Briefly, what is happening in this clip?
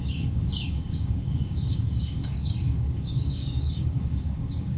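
Newborn puppies squeaking: many short, high-pitched chirping squeaks, often falling in pitch, over a steady low hum.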